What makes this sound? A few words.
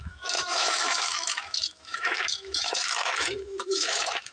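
stirring kernels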